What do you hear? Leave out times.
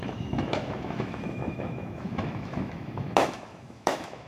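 Fireworks bursting.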